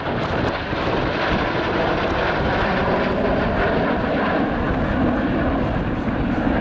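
A formation of nine BAE Systems Hawk T1 jet trainers flying past, their Rolls-Royce Turbomeca Adour turbofans making a steady jet roar.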